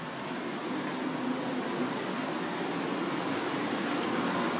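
Hydronic heating boiler and its circulator pump running: a steady mechanical hum and rush that grows slowly louder.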